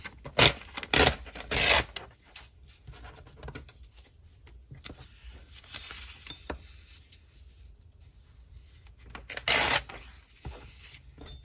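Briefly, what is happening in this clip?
A paperback book page being torn by hand.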